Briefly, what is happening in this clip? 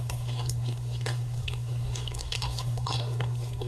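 Close-miked chewing and biting of a saucy seafood boil.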